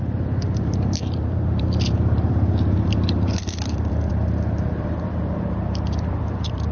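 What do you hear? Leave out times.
Smooth glass gems and pebbles clicking and scraping against each other as a hand gathers them from wet sand in shallow water.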